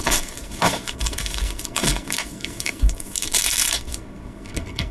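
Foil wrapper of a Bowman Chrome baseball card pack crinkling as it is handled and pulled open, in faint scattered crackles.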